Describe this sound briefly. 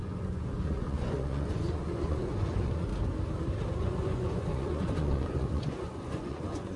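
Small single-cylinder go-kart engine running steadily on a compact off-road buggy as it rolls downhill, with the loose cargo bed rattling.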